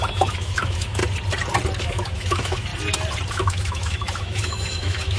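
A steel ladle stirring and sloshing pink sherbet in a plastic tub, with many short splashes and clinks, over a steady low hum.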